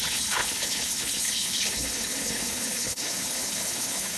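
Kitchen faucet running a steady stream of water into a stainless steel pot of bones and vegetable scraps, the pot filling. During the first second a hand stirs the scraps around in the water, adding some splashing.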